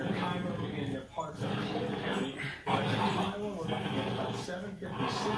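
Small dogs growling as they play tug of war over a toy, heard under continuous talk.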